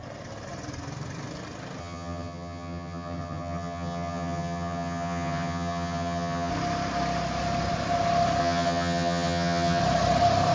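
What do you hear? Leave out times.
Small engine of a miniature ride-on monster truck running as it drives closer, growing steadily louder.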